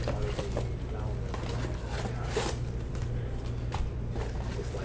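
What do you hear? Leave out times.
Shrink-wrapped cardboard trading-card box being torn open by hand: plastic wrap crinkling and the box tearing, in irregular sharp crackles, over a steady low hum.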